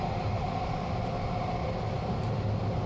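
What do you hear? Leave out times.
Kawasaki–CRRC Qingdao Sifang CT251 metro train heard from inside the carriage: traction motors whining over the steady rumble of wheels on rail. The motor tone falls slowly and the noise eases as the train slows into a station.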